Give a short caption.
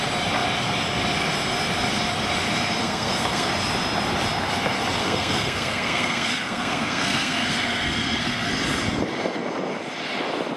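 Jet aircraft engines running: a steady rushing noise with high whining tones.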